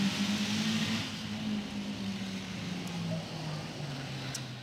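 An engine running steadily, its pitch dropping a little past the middle, over a hiss. A single sharp click comes about four and a half seconds in.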